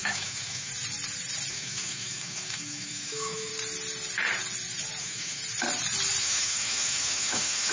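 Diced carrots, green beans and onion frying with a steady sizzle in oil in a nonstick frying pan, with a few sharp taps on the pan as the carrots are tipped in. From about six seconds in, a spatula stirs the vegetables and the frying gets louder.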